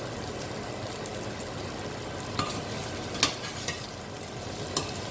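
Chopped okra frying in oil in a stainless steel saucepan, a steady sizzle. Several short sharp clicks and knocks come in the second half, the loudest near the end.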